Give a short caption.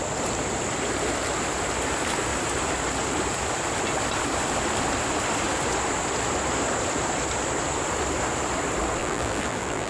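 Small river in flood, muddy water rushing steadily past the bank, with a steady thin high-pitched tone above it and a few faint clicks.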